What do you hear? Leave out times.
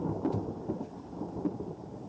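Thunder.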